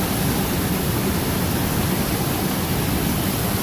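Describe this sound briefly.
Small forest waterfall cascading over rocks.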